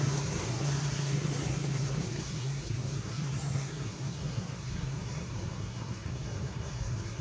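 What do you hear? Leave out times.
A steady low droning hum over a constant hiss, unchanging throughout, with a few faint high chirps.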